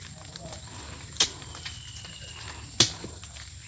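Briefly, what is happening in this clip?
A long-bladed knife chopping at bamboo shoots at the foot of a bamboo clump.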